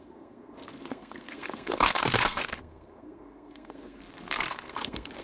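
Foley rustling and scuffing in three bursts, the loudest about two seconds in: clothing and a case with a shoulder strap being handled, and shoes shifting on wooden floorboards.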